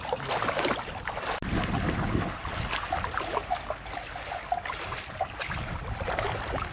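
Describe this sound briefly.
Wind buffeting the microphone in gusts, with a scatter of small rustling and splashing clicks from wading through shallow floodwater and brush.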